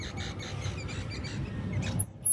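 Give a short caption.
Baby squirrels squeaking: four very high, short squeaks stand out as the loudest sounds, with quicker, fainter chittering clicks in between.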